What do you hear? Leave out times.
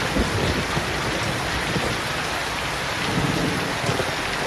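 Steady rain falling on leaves and a wet paved yard, with a few brief low rumbles.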